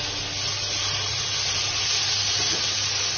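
Water poured into a hot pan of oil-fried chilli and masala mixture, sizzling and hissing steadily as it turns to steam.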